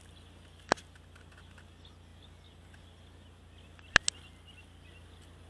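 Three sharp clicks over a faint steady background: one about a second in and a quick pair about four seconds in.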